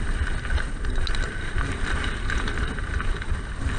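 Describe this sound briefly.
Mountain bike running fast down a dirt and gravel trail: tyre rumble and wind buffeting on the microphone.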